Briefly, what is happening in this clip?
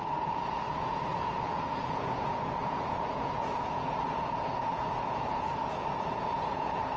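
Steady running noise inside a Kawasaki C751B metro train car in motion, with a constant high-pitched whine over it.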